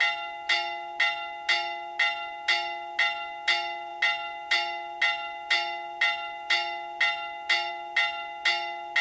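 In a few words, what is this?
church bell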